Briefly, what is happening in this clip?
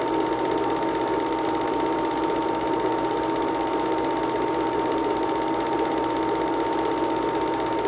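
Film projector running: a steady mechanical whir and fast clatter with a constant hum, unchanged throughout.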